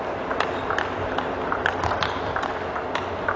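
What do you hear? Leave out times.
Table tennis rally: the ball clicks sharply and irregularly off the bats and table over steady arena noise.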